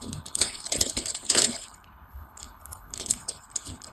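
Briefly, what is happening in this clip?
Craft knife blade cutting into a bar of soap scored in a grid, with small cubes cracking off in quick crisp crunches.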